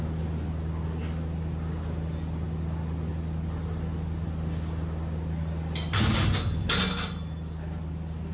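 A loaded barbell set back into the uprights of an incline bench press: two loud metal clanks about a second apart, each with a short rattle, over a steady low hum.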